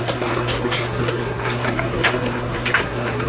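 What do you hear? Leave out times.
Clothes dryer running: a steady low hum with laundry tumbling in the drum, broken by scattered sharp clicks and taps at irregular intervals.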